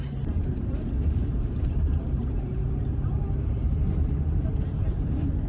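Inside a moving coach: steady low engine and road rumble as the bus drives along.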